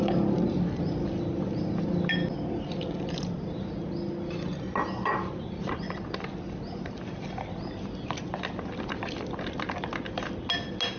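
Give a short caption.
A metal spoon stirs a flour-and-water batter in a glass bowl, with scattered sharp clinks of the spoon against the glass over a soft scraping.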